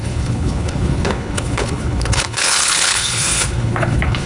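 Power ratchet with a T30 Torx bit on an extension spinning out a timing-cover screw in one burst about two and a half seconds in, lasting about half a second, with light clicks and taps of tools around it.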